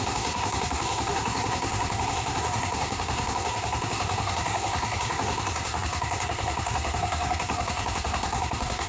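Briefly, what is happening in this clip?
Small diesel engine of a mini crawler tractor running steadily, with a rapid, even chugging beat, while its hydraulic backhoe arm is being worked.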